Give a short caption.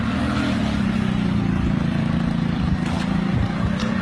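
Small motorbike engines running and revving, the engine note rising and falling.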